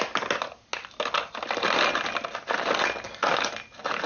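Chinook hop pellets dropping into a small ceramic bowl as they are shaken out of a crinkling plastic bag, in several short pours with a brief pause about a second in.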